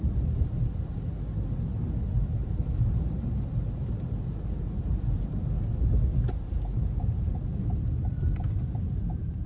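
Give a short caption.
Inside a car's cabin on a wet road: a steady low rumble of engine and tyres on wet pavement.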